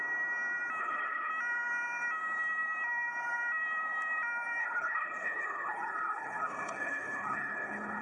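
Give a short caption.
Fire engine's two-tone siren alternating between a high and a low note, growing louder as it approaches. Its pitch drops as it passes.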